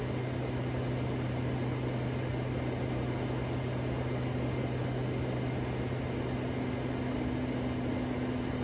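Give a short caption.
Steady engine drone of a light aircraft, heard from inside the cockpit during the approach descent: a constant low hum over a wash of cabin noise, with a fainter higher tone that comes and goes.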